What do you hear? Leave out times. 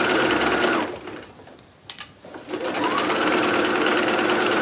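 Electric domestic sewing machine stitching a curved seam in three runs with short pauses between them. Each new run starts with a brief rising whine as the motor speeds up, and a single click falls in each pause.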